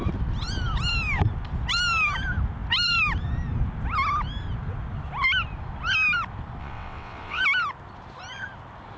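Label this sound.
kitten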